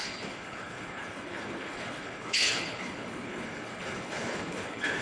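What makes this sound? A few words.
knock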